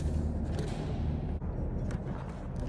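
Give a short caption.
Alternator pulley of a Honda Odyssey 3.5 V6 spun by hand with the accessory belt off, its bearing making a rough running noise as it turns: the noise the mechanic picks out as coming from the alternator. A few knocks sound.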